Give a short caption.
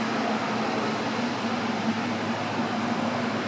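Steady mechanical hum with a rushing hiss of moving air, the constant drone of indoor ventilation or air-handling equipment.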